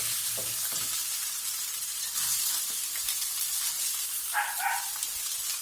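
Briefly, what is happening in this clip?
Chopped onion and crab sticks sizzling in hot oil in a wok, with a metal spatula scraping and tapping against the pan now and then.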